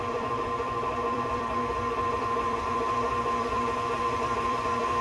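KitchenAid stand mixer running steadily, its motor giving a constant, even whine.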